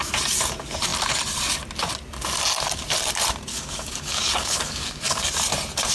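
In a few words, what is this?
paper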